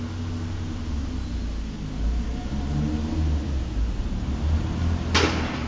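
Mastretta MXT sports car's engine running at low revs as the car drives slowly past close by, a low steady rumble that grows a little louder. A brief loud rushing burst comes near the end.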